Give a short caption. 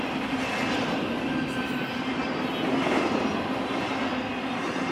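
Double-stack intermodal freight cars rolling past on steel wheels.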